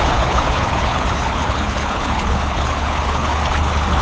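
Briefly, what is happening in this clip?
Brook water running through a small waterfall, a steady rushing hiss.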